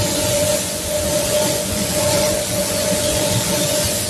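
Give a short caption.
Compressed-air hiss of a DeVilbiss gravity-feed spray gun laying down base coat, swelling and easing with each pass, over a steady hum.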